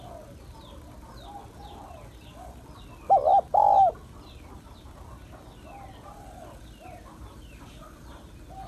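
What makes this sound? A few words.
dove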